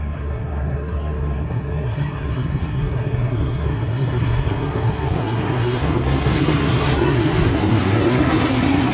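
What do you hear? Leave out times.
Boeing 737 jetliner on final approach with its gear down, passing low overhead on its engines.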